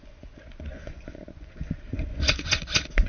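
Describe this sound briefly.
Running footsteps and rattling gear over dry dirt and leaf litter: two quick runs of rapid sharp clicks.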